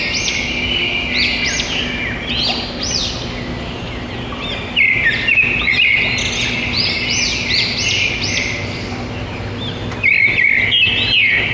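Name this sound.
bird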